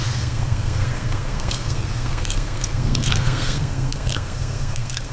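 A fork clicking and scraping against a black iron tawa and the crisp fried fish as the cooked fish is flaked apart, in scattered irregular taps, over a steady low hum.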